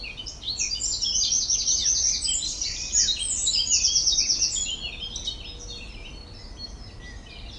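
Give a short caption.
Songbirds singing: a busy chorus of high chirps and fast trills that swells and fades several times.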